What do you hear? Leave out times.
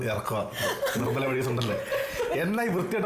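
People talking and chuckling, with speech broken by short laughs.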